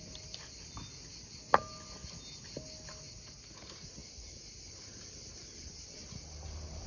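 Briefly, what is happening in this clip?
Steady high chirring of insects such as crickets.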